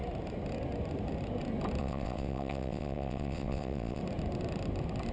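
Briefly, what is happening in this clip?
Steady low rumble of wind and road noise on a bicycle-borne camera riding beside slow street traffic.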